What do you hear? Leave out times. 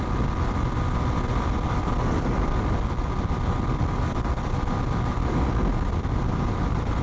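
A 150cc single-cylinder motorcycle running at road speed, heard from a handlebar-mounted action camera, with heavy wind rush on the microphone over the steady engine note.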